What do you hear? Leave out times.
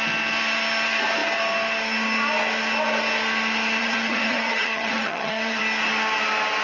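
Air compressor running steadily with a constant motor hum and hiss, supplying a pneumatic paint spray gun.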